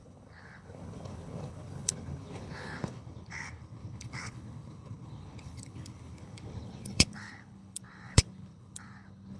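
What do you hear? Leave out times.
Crows cawing now and then, with a few sharp clicks.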